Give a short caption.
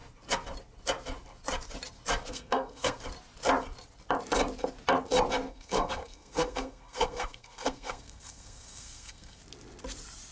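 Chef's knife chopping fresh dill on a wooden cutting board.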